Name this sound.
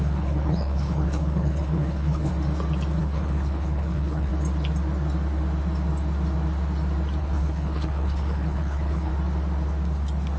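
hum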